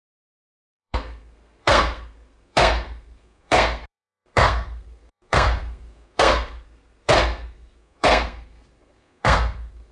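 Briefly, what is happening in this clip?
Flamenco footwork.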